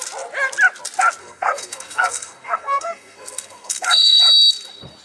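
Dog barking repeatedly, about three barks a second, at a decoy in a padded bite suit during bite work. About four seconds in a shrill whistle blows for about half a second, the loudest sound, then trails off faintly.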